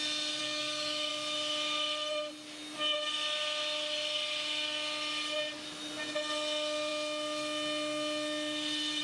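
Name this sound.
CNC router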